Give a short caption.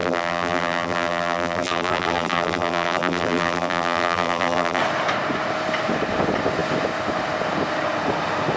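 Komatsu PC200 hydraulic excavator working.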